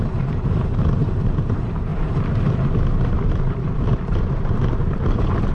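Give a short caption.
Mountain bike rolling along a dirt trail: wind rushing over the camera microphone and tyres rumbling on the ground, with a steady stream of small crackles and rattles.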